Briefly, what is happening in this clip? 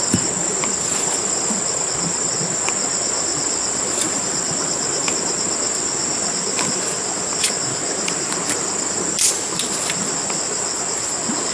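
Steady high-pitched insect chorus, with a few sharp knocks of bamboo poles being handled.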